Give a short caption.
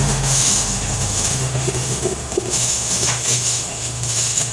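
Disposable plastic food-prep gloves crinkling in repeated bursts of hiss while a mango is cut by hand with a knife over a plate.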